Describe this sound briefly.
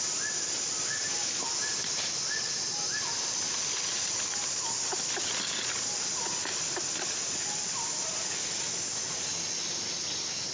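Steady, high-pitched drone of forest insects.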